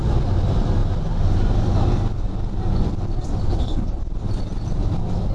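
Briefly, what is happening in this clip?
Cabin noise inside a moving city bus: the engine running and road noise as a loud, steady low drone.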